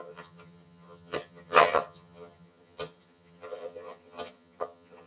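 Steel knife blade clicking and scraping against the metal vise jaws of a Wicked Edge knife sharpener as it is seated in the clamp. A series of light, irregular clicks and rubs, the loudest about one and a half seconds in.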